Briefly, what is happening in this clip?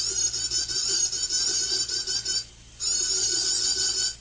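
Bird lure calls played back through a small speaker to attract birds to birdlime sticks: a dense, rapid, high-pitched twittering loop.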